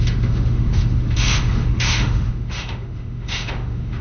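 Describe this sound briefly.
Hand ratchet wrench driving in the radiator-support bolts in a string of short, irregular ratcheting strokes, over a steady low hum.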